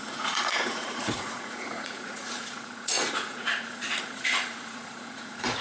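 Hands setting out a paper towel and a small tube of super glue on a wooden work board among small tools: a few light clicks and knocks, the sharpest about two and a half seconds in.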